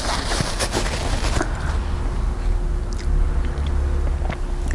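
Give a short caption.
Close-miked chewing and eating sounds.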